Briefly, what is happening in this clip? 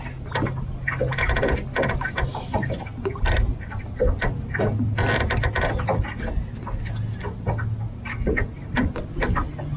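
Small waves lapping against the boat's hull in a dense run of irregular clicks and slaps, over the low hum of an electric trolling motor whose pitch steps up and down a few times.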